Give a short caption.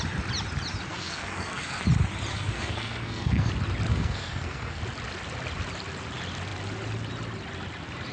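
River in full flow, its muddy water washing and lapping over a sandy bank in a steady rush.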